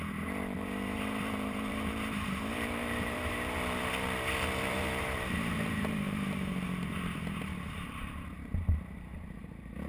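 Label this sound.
motorcycle engine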